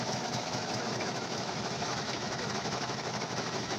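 Freshly rebuilt four-cylinder diesel engine of a 1991 Daihatsu Taft GT turning steadily with a dense, rhythmic mechanical clatter, during its first start attempts after the rebuild.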